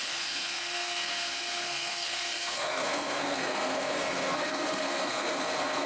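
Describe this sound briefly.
DeWalt XRP 18V cordless drill driving a Blue Boar 6-1/4-inch carbide-tipped (TCT) self-feed hole saw through 3/4-inch plywood: the drill's motor whine with the steady grinding of the saw teeth cutting wood.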